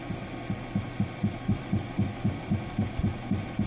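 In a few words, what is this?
pencil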